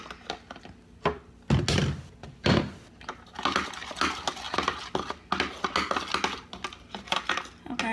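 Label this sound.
stirring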